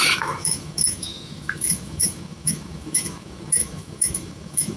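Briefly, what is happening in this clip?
A steel spoon spreading tomato ketchup on bread slices on a steel plate.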